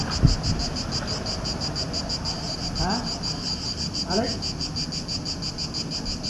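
A chorus of cicadas buzzing in the trees in even, rapid pulses, about six a second, high-pitched and unbroken.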